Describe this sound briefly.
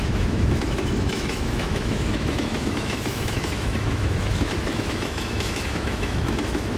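Double-stack intermodal freight cars rolling past close by at speed: a steady loud rumble of steel wheels on rail with repeated clicks as the wheels cross rail joints.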